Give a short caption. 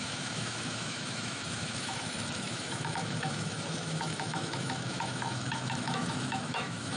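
Mushrooms and a whole trout frying in a cast iron skillet with a steady sizzle, while a wooden spoon stirs and scrapes through them, knocking against the pan in clusters of sharp clicks.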